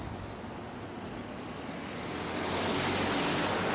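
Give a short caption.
Road traffic noise, with a motor vehicle passing close by.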